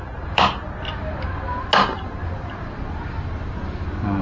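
Large knife chopping the tail tips off freshwater snail shells on a wooden chopping block: three sharp chops, at the start, about half a second in and about two seconds in.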